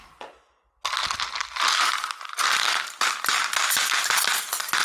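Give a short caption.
Small hard-shelled candies poured and stirred by hand, clattering against each other and against plastic toy tubs.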